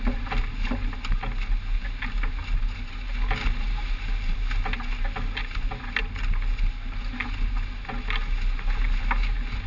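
Strong wind buffeting the microphone with a heavy, steady rumble, over the rush of water along the hull of a sailing yacht running fast in rough sea. Scattered sharp clicks and knocks sound throughout.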